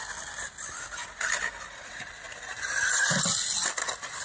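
Small RC truck running on rough asphalt: a steady hiss of its tyres and electric drive, with a couple of sharp clicks, about one and a half seconds in and again near the end.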